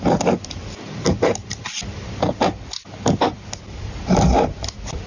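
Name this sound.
pen writing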